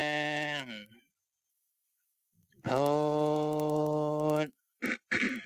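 A Buddhist monk's voice intoning drawn-out syllables at a steady, level pitch, calling the cues for walking meditation: one held note that falls away about a second in, a second held note from about three seconds to nearly five, then two short syllables near the end.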